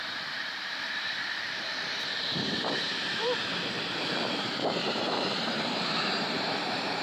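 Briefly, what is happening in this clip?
Jet engine roar of a McDonnell Douglas MD-80 airliner landing and rolling down the runway, steady throughout.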